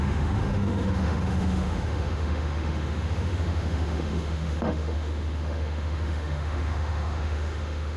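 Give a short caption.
Steady low motor-like rumble in the background.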